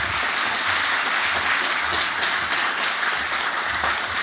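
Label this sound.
audience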